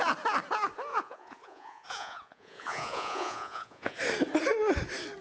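People laughing out loud, mixed with excited talk.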